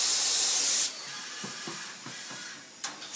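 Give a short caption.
Mazak VTC CNC machining centre countersinking stainless steel plate under coolant.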